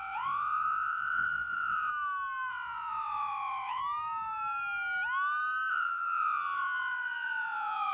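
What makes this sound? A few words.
siren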